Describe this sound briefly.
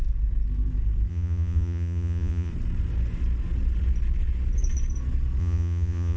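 Single-deck bus's diesel engine and road noise heard from inside the passenger saloon as the bus is driven: a steady low rumble, the engine note rising and falling with speed.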